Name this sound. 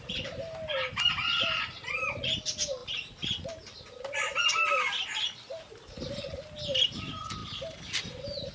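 dove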